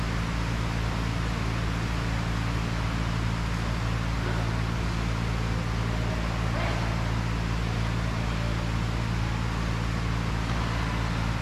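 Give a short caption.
Steady low machine hum made of several constant tones, with faint voices far off.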